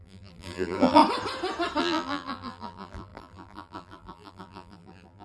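A person laughing: a run of quick, rhythmic laughs that starts about a second in, loudest at first, then trails off.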